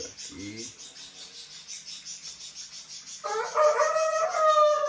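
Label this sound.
rooster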